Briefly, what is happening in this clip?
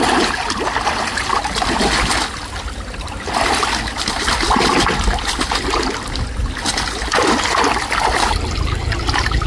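Shallow water splashing and sloshing as hands grab at fish in a muddy pool.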